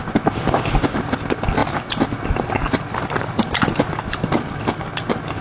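Close-miked chewing: a person's mouth chewing a soft pork-belly and egg omelette, giving quiet, irregular wet clicks several times a second.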